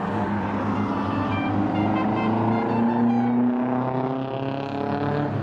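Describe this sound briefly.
Car engines revving and passing by, their pitch climbing again and again as they accelerate.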